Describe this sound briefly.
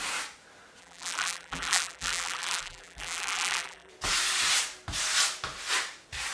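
Corded drill with a paddle mixer churning epoxy grout in a plastic bucket.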